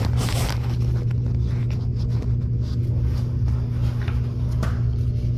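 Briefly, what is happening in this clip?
Scattered metal clinks and clanks as hand tools and the chrome exhaust pipe of a 1974 Honda CB450 are worked loose and handled.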